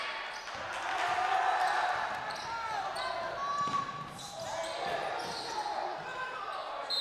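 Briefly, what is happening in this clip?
Live basketball game in a gymnasium: players' and spectators' voices calling out, with a basketball bouncing on the hardwood court and short sharp knocks, all echoing in the large hall.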